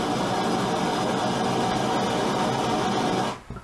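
Handheld gas torch burning with a steady rush, shut off suddenly about three and a half seconds in.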